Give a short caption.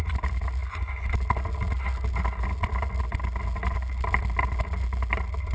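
Wind rumbling on a bike-mounted GoPro's microphone while the bicycle rides along, mixed with frequent knocks and rattles from the bike going over the road.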